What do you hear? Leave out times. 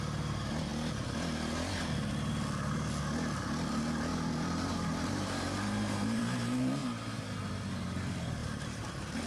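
KTM 250 EXC-F four-stroke single-cylinder enduro engine under load on a dirt trail, its pitch rising and falling over and over as the rider opens and closes the throttle through the corners.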